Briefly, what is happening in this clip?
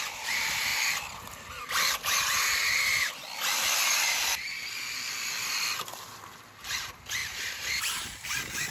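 Sensored brushless motor and four-wheel-drive drivetrain of an RC speed-run car whining in repeated bursts as it accelerates and lets off, the pitch rising and falling. The tyres hiss through standing water on wet tarmac.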